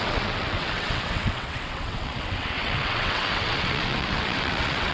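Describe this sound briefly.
Sea waves surging, with wind rumbling on the microphone.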